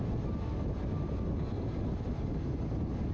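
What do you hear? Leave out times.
Steady low rumble of a vehicle on the move, even in level throughout.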